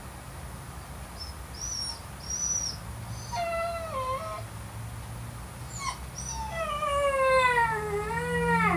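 Basenji howling: a few high, thin squeaks about one and a half seconds in, then a short pitched call, then a longer wavering howl that falls in pitch and slides steeply down at its end.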